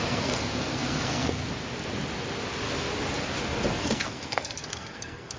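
Steady rain hissing on wet pavement, falling away abruptly less than one and a half seconds in, followed by a few scattered knocks and clicks.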